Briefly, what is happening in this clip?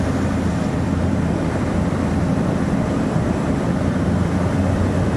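Twin Otter's two PT6A turboprop engines and propellers running steadily on the landing approach, a steady hum with rushing air.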